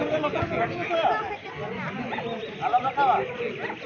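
Spectators chattering and calling out, with raised voices about a second in and again around three seconds in.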